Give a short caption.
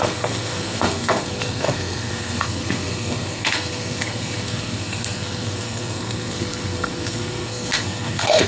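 Wooden spatula stirring chopped onions and chillies frying in oil in a nonstick pan: a faint sizzle under irregular taps, knocks and scrapes of the spatula against the pan.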